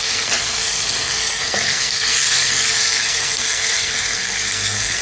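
Potatoes and chickpeas in masala sizzling in oil in a kadai, stirred with a metal spatula that scrapes and clicks against the pan a few times.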